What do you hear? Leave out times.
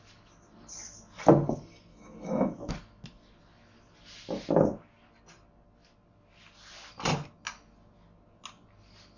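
Dull knocks and thumps of a dough ball, a steel mixing bowl and a kitchen scale being handled and set down on a wooden worktop, about six irregularly spaced.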